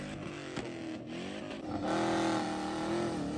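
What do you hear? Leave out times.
Off-road 4x4 engines revving hard under load on a steep dirt climb, the pitch rising and falling with the throttle.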